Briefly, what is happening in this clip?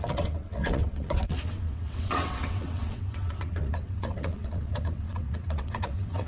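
Hand tools clicking and knocking against metal under the car as a new hydraulic suspension accumulator is bolted in, with a long-handled wrench on the mounting bolts. Many short irregular clicks over a steady low hum.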